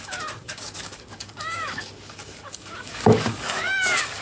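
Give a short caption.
A newborn kitten mewing.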